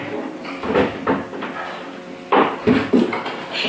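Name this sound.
climbing wall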